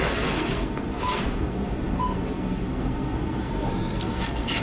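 Self-checkout receipt printer finishing a receipt, with two short noisy bursts in the first second and a half, over a steady store hum and a couple of faint short beeps. Near the end come small clicks and paper sounds as the receipt is taken from the printer.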